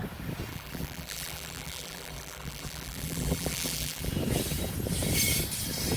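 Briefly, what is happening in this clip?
Coal train's freight cars rolling past on steel wheels: a steady rumble with clatter from the rails.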